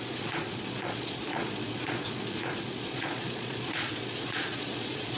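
Kitchen knife slicing an onion on a wooden chopping board, a sharp tap of the blade on the board about twice a second. Under it, a steady sizzle of crumb-coated chicken breasts frying in the pan.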